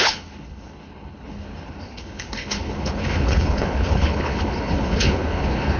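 Two sharp metallic clacks as the action of a 12-gauge bullpup shotgun is cycled by hand, because the bolt will not stay locked open. Faint handling clicks follow over a steady low rumble.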